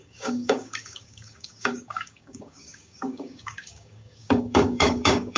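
A wooden spatula stirring a watery vegetable mixture in a steel pressure cooker: liquid sloshing, with irregular knocks of the spatula against the pot. In the last second and a half the knocks come fast and loud, about five a second.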